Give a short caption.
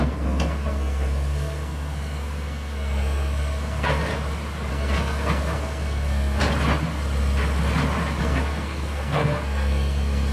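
Diesel engine hum from a Komatsu PC188MR excavator and a Volvo FMX tipper truck, steady throughout. Over it come bursts of clattering and banging as rock blocks are dropped into the truck's steel tipper body.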